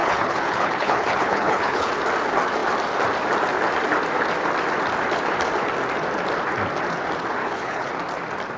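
Audience applauding steadily, dense clapping that slowly fades away in the last few seconds.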